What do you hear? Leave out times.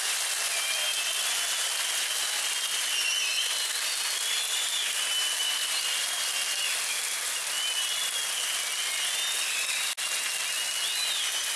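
Large hall audience applauding steadily, with high wavering calls rising and falling over the clapping.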